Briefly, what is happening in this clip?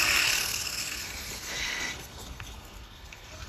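HBX mini RC monster truck's electric motor whining, its pitch rising and falling as the truck speeds up and slows down, over a low rumble. The owner says the battery hasn't charged properly.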